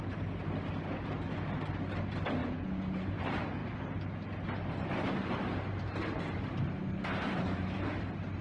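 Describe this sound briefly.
Demolition excavator's diesel engine running steadily.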